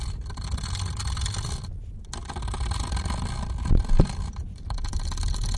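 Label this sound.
card scraper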